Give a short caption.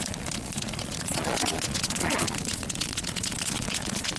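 Fire crackling steadily, a dense run of small pops and snaps.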